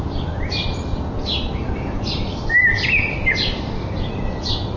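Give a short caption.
Birds calling.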